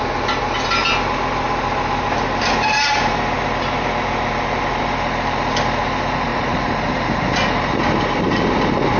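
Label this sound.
truck engine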